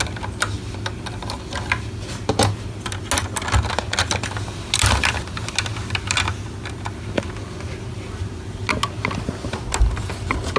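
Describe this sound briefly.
Irregular light clicks and taps of small plastic Lego bricks being handled, with a few sharper clicks standing out, over a faint steady low hum.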